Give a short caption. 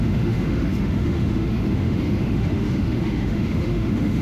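Steady low rumble of a Boeing 737-800's CFM56 engines and rushing airflow, heard inside the economy cabin on final approach with the flaps extended.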